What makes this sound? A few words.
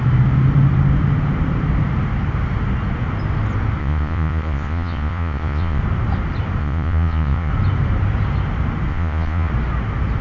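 road traffic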